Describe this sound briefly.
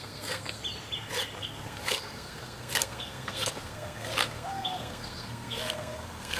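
Birds calling.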